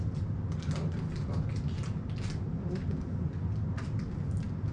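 Steady low room hum with scattered light clicks and rustles, of a kind made by someone handling and eating food.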